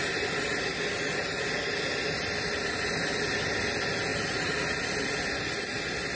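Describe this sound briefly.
Oxy-acetylene brazing torch flame hissing steadily as it heats a copper capillary tube to melt brazing rod into a leak.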